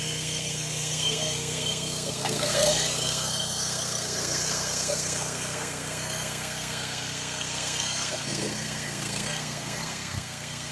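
Groundhog KH14G mini excavator's engine running steadily while the boom and rake attachment are worked. It gives a brief louder clatter about three seconds in, wavers in pitch about eight seconds in, and a short knock comes near the end.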